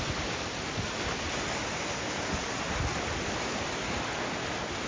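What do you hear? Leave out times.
Ocean surf breaking and washing up a sandy beach in a steady hiss, with gusty wind buffeting the microphone in uneven low rumbles.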